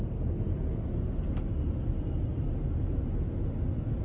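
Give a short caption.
Steady rumble of Airbus A350 cabin noise in flight, with scattered faint clicks.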